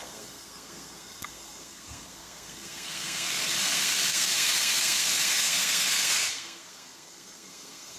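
BR Standard Class 2 steam locomotive 78022 letting off steam: a loud hiss that builds over about a second, holds for a few seconds and cuts off sharply.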